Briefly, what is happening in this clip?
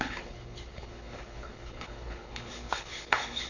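Wooden rolling pin rolling out bread dough on a floured marble countertop: irregular light knocks and rubbing as the pin is pushed back and forth.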